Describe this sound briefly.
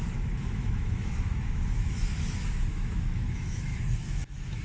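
Steady low rumble of a car driving through city traffic, heard from inside the cabin.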